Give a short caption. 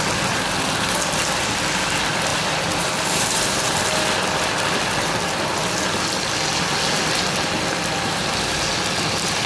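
Potato fries deep-frying in a kadhai of hot oil: a dense, steady sizzle of bubbling oil.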